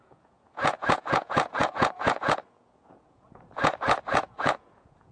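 Airsoft G36 rifle with blowback fired in quick single shots: a string of about eight shots at four or five a second, a pause, then about four more.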